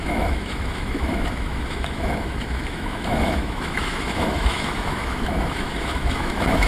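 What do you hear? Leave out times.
Kayak paddle strokes, the blade splashing into the river at a quick regular pace over the steady wash of water along the hull.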